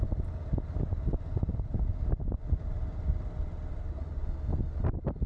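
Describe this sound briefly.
Motorcycle riding in city traffic.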